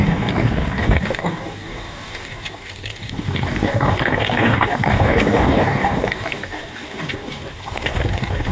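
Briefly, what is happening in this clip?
A scuba diver's regulator breathing, heard underwater.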